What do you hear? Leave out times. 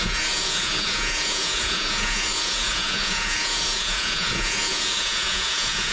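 Cordless drill running steadily under load, its bit grinding into a black armrest mounting panel, with a high motor whine over the grinding noise.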